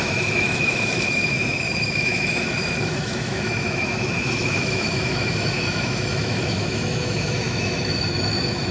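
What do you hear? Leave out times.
Norfolk Southern double-stack intermodal train's container cars rolling past on a sharp curve.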